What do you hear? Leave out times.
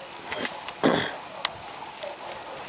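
Steady insect chirping in a fast, even pulse.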